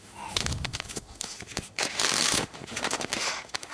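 Sheets of paper being handled and rustled close to the microphone. There are many sharp clicks and knocks, and a longer rustle about two seconds in.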